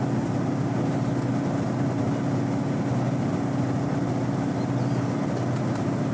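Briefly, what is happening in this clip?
Morbark 40/36 whole-tree chipper's diesel engine running loud and steady.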